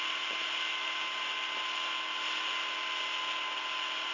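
Small boat's outboard motor running at steady speed, a constant even-pitched whine over the rush of wind and water.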